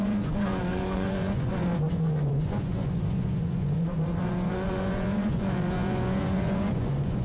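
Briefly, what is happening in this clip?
Peugeot 205 GTI rally car's four-cylinder engine heard from inside the cockpit at full effort, loud.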